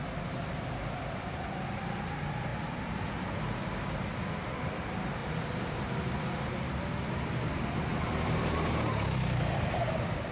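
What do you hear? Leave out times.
Go-kart engines running as several karts lap an indoor track, the engine note rising and falling as they go round.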